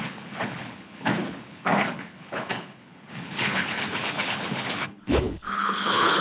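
Toothbrush scrubbing teeth in irregular scratchy strokes, then a brief thump and a loud slurp of coffee sipped from a cup near the end.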